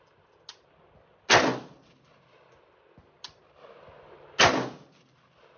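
An AR-15-pattern pistol fired held out one-handed like a handgun: two loud shots about three seconds apart, each with a short echo tail. Fainter sharp cracks fall between them.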